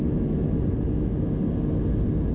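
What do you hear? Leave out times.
Airbus A320 jet engines running steadily at low thrust as the airliner taxis, heard inside the cabin over the wing: an even rumble with a steady hum and whine.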